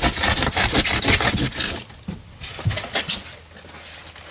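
A hand blade sawing through open-cell spray foam insulation with quick, rasping back-and-forth strokes for about two seconds. It then goes quieter, with a few more cuts or rips of the foam a little after the middle.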